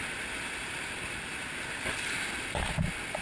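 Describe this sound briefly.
Steady rush of river water around an inflatable whitewater raft.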